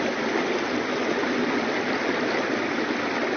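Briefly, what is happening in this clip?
Shallow stream running over rocks, a steady rush of water.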